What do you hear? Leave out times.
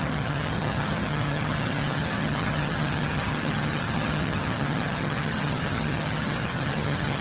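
Steady, unbroken rushing of falling water, with no separate splashes or drops standing out.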